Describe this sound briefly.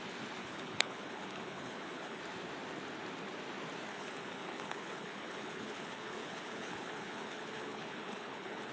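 Steady hiss of bicycle tyres rolling on a wet road, with a few sharp clicks.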